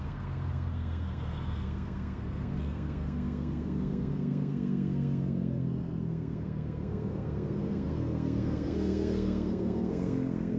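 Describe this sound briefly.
Heavy city road traffic with engines running steadily.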